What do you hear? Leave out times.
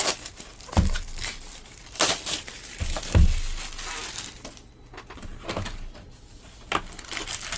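Trading-card hobby box and its wrapped card packs being handled and opened: crinkling and tearing of the pack wrappers.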